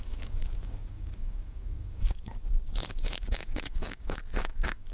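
Rabbit chewing a baby carrot close to the microphone: faint scattered crunches at first, then about two seconds in a fast run of crisp crunching, about six a second, over a steady low hum.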